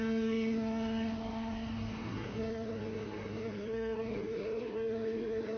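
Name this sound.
baler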